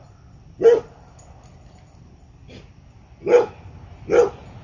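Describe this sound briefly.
A dog barking repeatedly.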